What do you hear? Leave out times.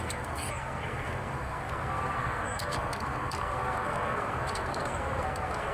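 Light clicks of small steel Martini-Henry breech-block parts being picked up and handled, over steady outdoor background noise with birds chirping now and then.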